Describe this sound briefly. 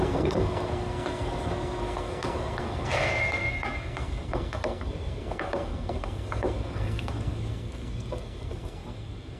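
Scattered knocks and clinks of a diesel fuel filter being taken apart and handled over a drain pan.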